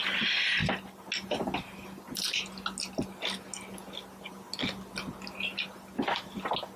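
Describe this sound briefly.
Close-up chewing of a crunchy hard taco shell, with irregular crisp crunches and wet mouth sounds. The lime-flavoured shell is one the eater finds a little stale, with some chew to it.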